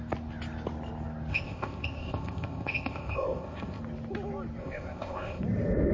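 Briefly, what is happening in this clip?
Tennis ball being struck by rackets and bouncing on a hard court during a rally, heard as sharp pops at irregular intervals.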